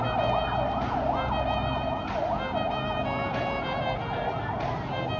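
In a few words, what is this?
siren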